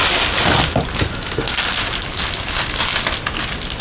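Packaging being handled: plastic and bubble-wrap bags crinkling and cardboard rustling, loudest in the first second, then softer, irregular rustling.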